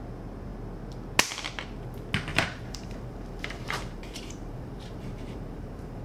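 Cutters snipping a short piece of quarter-inch flexible plastic tubing, one sharp snap about one and a half seconds in. A few lighter clicks and taps follow as the tool and the cut tubing are put down on the table.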